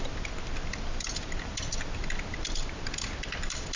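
Typing on a computer keyboard: quick, irregular runs of keystroke clicks with short pauses between words.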